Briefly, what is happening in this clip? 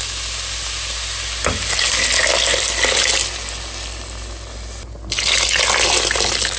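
Diced vegetables sizzling in a hot pot as water is poured in, hissing and bubbling as it hits the hot pan, with a wooden spoon stirring.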